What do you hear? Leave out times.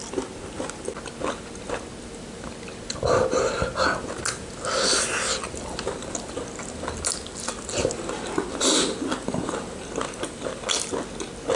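Close-up eating sounds: biting into and chewing fried mutton nuggets.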